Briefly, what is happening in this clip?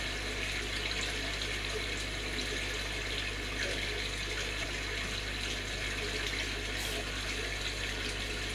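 Small stream of water spilling from a model mill's sluice over a turning waterwheel and splashing into the pond below, a steady splashing.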